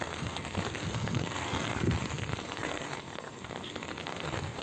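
Steady rain falling on shallow floodwater, with hands splashing in the water and one louder splash about two seconds in.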